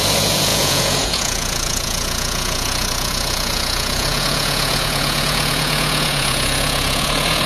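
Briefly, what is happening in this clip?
Diesel engine of an ACE AX-124 backhoe loader running steadily while its front loader bucket scoops, lifts and dumps soil.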